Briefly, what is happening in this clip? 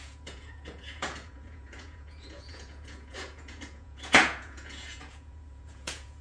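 Scattered light metallic clicks and taps of a hex key and metal bar-end mirror parts being handled and fitted.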